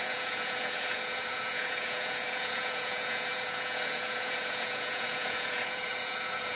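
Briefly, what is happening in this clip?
Bridgeport vertical milling machine running.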